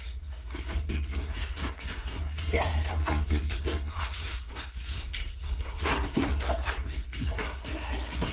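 A dog's paws pattering and scuffing on rubber foam floor mats as it runs out around a jump and back, a scatter of soft irregular footfalls over a low steady hum.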